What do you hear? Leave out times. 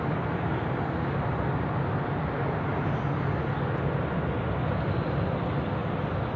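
Steady low rumble and hiss of indoor room ambience, even throughout, with no distinct events.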